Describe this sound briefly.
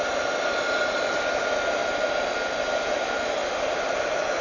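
Handheld electric heat gun running steadily: a blowing rush with a faint steady whine, shrinking heat-shrink tubing over spliced fan wires.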